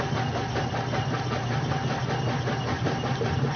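Traditional top-loading washing machine agitating: a steady low motor hum under a fast, even chugging from its geared drive and transmission.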